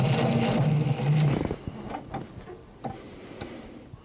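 Cordless power driver running a factory bolt down through the lockbox into the floor, its motor whirring in a few short trigger bursts for about the first second and a half, then stopping. Faint light ticks follow.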